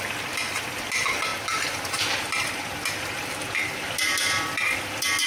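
A metal spoon scraping and clinking against metal while yogurt is worked into a pot of hot masala, which sizzles underneath. Two longer, squeaky scrapes come near the end.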